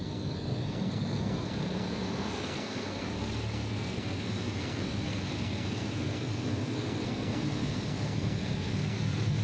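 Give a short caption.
A Mark VII AquaJet XT touchless car wash working over the car, heard from inside the cabin.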